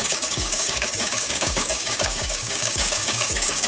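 Wire whisk beating a runny egg, butter and sugar batter in a stainless steel bowl, the wires scraping and clinking against the metal in quick, even strokes, about three a second.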